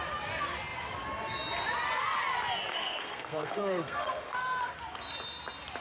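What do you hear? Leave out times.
Volleyball play on a hardwood gym court: a volleyball being hit and bouncing on the floor, short high squeaks from athletic shoes, and voices of players and spectators throughout, in a large hall.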